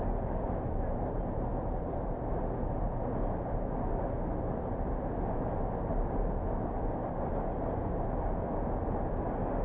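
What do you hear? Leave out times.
Steady drone of a coach's engine and tyres, heard from inside the passenger cabin while it drives through a road tunnel.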